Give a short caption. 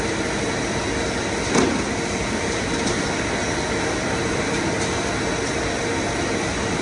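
Steady din of warehouse machinery.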